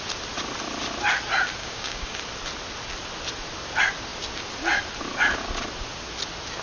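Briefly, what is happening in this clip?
Dog giving short, high whimpers, about ten of them singly and in pairs.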